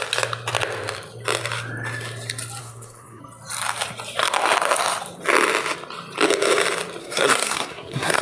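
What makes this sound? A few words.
charcoal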